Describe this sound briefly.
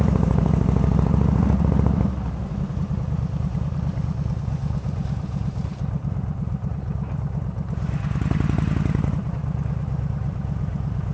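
Yamaha V-Star 1300's V-twin engine running at low town speed with a steady low rumble.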